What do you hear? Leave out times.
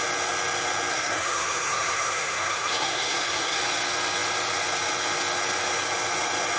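Proxxon PD 250/e mini lathe running while turning down silver steel stock, its motor and spindle giving a steady whine of several tones.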